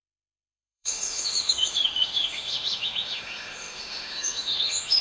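Silence for about a second, then small birds chirping and singing outdoors: many quick, high notes that sweep downward, over a faint hiss.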